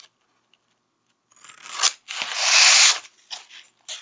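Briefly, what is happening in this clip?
Cover material being handled, rubbed and smoothed onto hardcover book boards while the case is covered.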